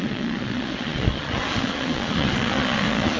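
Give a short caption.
Jet engines of a Boeing 777 freighter (GE90 turbofans) running at taxi power, a steady high whine over a broad rush, growing louder as the aircraft taxis closer.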